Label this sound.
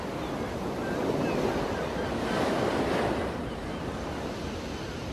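scuba bubbles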